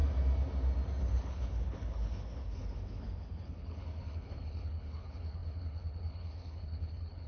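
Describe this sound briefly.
Two EMD SD35 diesel locomotives, each with a turbocharged 16-cylinder two-stroke engine, running light past at close range.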